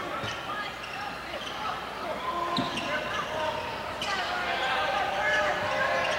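A basketball being dribbled on a hardwood gym floor, a few irregular bounces over the steady murmur of the crowd in the gym.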